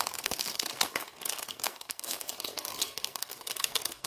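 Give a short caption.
Foil-lined plastic snack pack crinkling as it is handled and opened, in irregular bursts with quieter pauses between them.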